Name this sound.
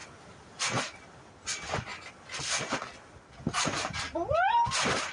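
trampoline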